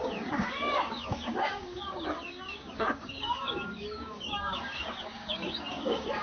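A brood of chicks peeping nonstop in a stream of short, high chirps as they feed, with hens clucking lower among them.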